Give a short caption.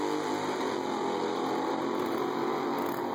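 Harley-Davidson V-twin drag motorcycles idling and revving at the starting line.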